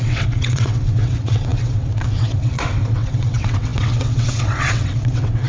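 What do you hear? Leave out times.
Paper packaging and magazine pages rustling and crinkling as they are handled, in short scattered bursts.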